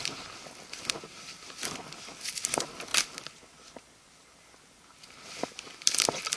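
A hiker's footsteps crunching through dry forest-floor litter, with twigs and sticks cracking underfoot. The sound pauses briefly past the middle and then picks up again with denser rustling and crunching.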